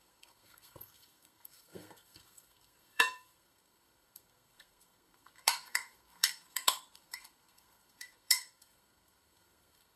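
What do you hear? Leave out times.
Spoon and glass jar clinking and knocking against a glass mixing bowl as green seasoning is spooned into the jar.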